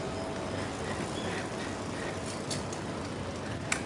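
Steady street ambience with a low hum of traffic. One sharp click comes shortly before the end.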